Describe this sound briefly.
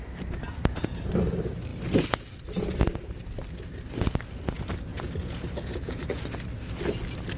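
Steel tire chains on a semi-truck's tires jangling and clinking as the rail hooks are undone by hand, in several bursts of rattling with single clicks between them, over a steady low hum.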